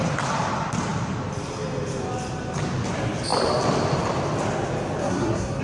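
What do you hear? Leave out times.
A basketball bouncing on the wooden floor of a sports hall, with players calling and shouting across the court, the hall echoing.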